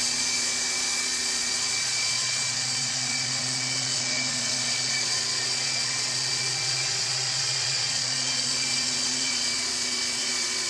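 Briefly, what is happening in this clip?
Nano Lama miniature radio-controlled helicopter flying.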